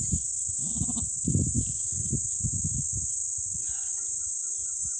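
Steady high chirring of crickets, with low rustling and handling thumps in the first two seconds as a newborn goat kid is handled in the grass. A faint wavering call comes near the end.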